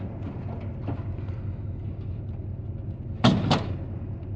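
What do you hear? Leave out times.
Stainless steel scrap being shifted around a pickup truck bed: scattered metal knocks and clanks.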